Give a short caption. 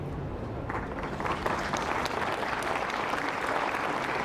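Audience applause.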